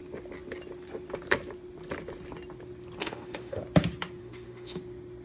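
Sliced onions and bell peppers being tipped from a metal mesh strainer into a skillet: scattered light taps and clicks, with one louder knock about three and a half seconds in, over a steady hum.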